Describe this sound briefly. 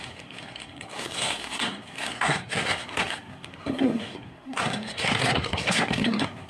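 Small plastic bags of plastic game chips crinkling and rustling as they are handled.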